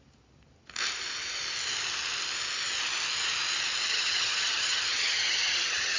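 Aerosol can of Gillette Foamy shaving cream spraying foam in one long continuous hiss, starting with a sharp burst about a second in and then running steadily.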